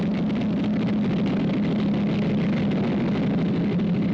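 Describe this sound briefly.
Twin-engine propeller airliner taking off, its engines running at full power: a loud, steady drone.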